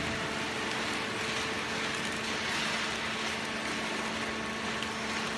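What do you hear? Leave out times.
Automatic horizontal hydraulic cardboard baler running.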